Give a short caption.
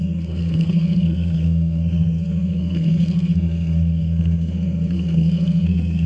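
Shacklock (Fisher & Paykel) Gentle Annie washing machine running, heard from inside the tub.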